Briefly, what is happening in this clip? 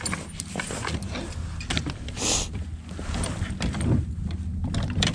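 Gear being handled in a small fishing boat.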